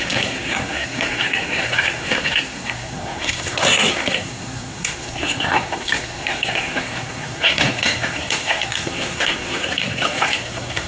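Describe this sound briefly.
Eating sounds of a seafood boil in butter sauce: chewing and biting, with wet smacks and sharp clicks scattered irregularly throughout.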